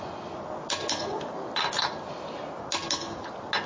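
Sharp metallic clicks in four pairs, about a second apart, from a half-inch drive Craftsman torque wrench and socket being worked on a wheel's lug nuts. The owner says the wrench is malfunctioning.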